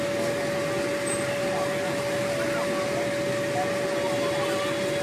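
A steady machine hum holding one constant tone over an even background noise, with faint distant voices.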